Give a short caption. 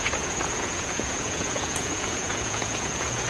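Footsteps and small snapping twigs on a muddy forest trail, as scattered clicks over a steady hiss, with a constant high-pitched insect buzz held throughout.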